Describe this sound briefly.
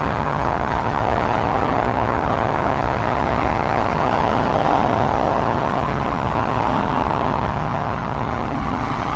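Steady road traffic noise: a continuous wash of cars passing on a nearby street, swelling and easing slightly.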